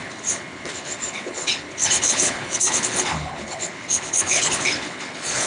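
A Sharpie marker's felt tip drawing short strokes on a large sheet of paper: faint, scratchy marker-on-paper sounds in a few quick clusters.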